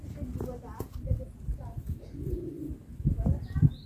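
Thin wicker rods rustling and knocking against each other as baskets are woven by hand, with a few sharp taps, the loudest near the end, and faint voices in the background.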